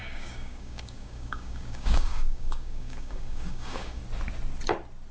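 Irregular clicks, knocks and light handling noise over a steady low hum, with a louder thump about two seconds in and a sharp click near the end.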